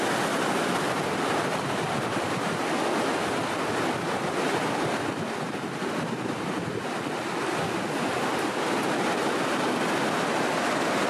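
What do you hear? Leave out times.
Tinker's Creek rushing over rocks in shallow rapids: a steady, loud rush of moving water.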